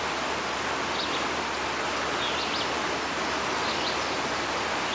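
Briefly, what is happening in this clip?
Steady rushing noise of a fast-flowing flooded river.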